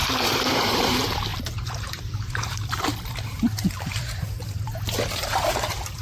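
Water splashing and trickling, loudest in the first second, then smaller splashes and drips.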